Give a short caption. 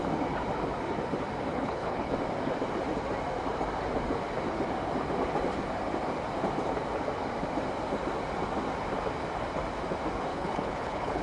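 A train running on its tracks: steady running noise.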